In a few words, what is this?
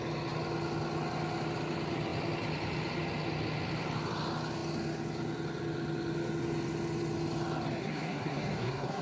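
tractor engine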